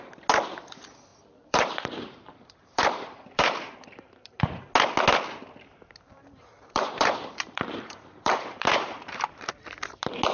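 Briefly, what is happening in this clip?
Gunfire from several shooters on a firing line.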